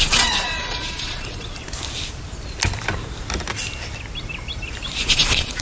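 Baitcasting reel, a Shimano Curado DC, whining as its spool pays out line on a cast, the pitch falling as the spool slows over about a second. A single sharp click comes about three seconds in, followed by a few faint ticks of the reel.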